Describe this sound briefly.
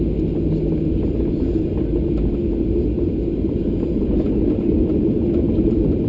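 Cabin noise inside a Boeing 737-800 taxiing on the ground: its CFM56-7B engines at idle give a steady low rumble.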